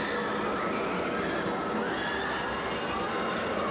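The Smiler, a Gerstlauer steel roller coaster, with a train running along its track: a steady, loud rush of wheel noise with faint tones that rise in steps.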